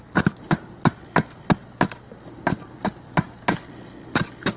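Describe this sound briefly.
Sharpened edge of a Cold Steel Special Forces shovel shaving curls down a dead stick to make a feather stick.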